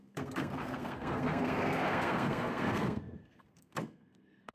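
Truck-bed tonneau cover sliding shut over the bed for about three seconds, then a sharp click about a second later as it latches.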